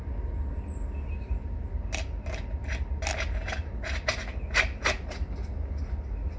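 Steel washer clinking against the axle stub and hub of a wagon wheel as it is fitted on by hand: about a dozen irregular light metallic clicks starting about one and a half seconds in, over a steady low hum.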